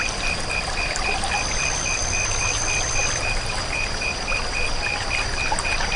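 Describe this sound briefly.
Night ambience of water trickling steadily, with crickets chirping in rapid, even pulses and a constant high insect trill.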